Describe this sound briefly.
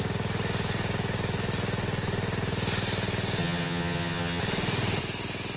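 Small motorized rice thresher running steadily as bundles of rice stalks are fed into its drum.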